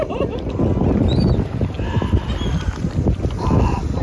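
Wind buffeting the microphone in gusts, with faint distant voices and a brief high chirp about one and a half seconds in.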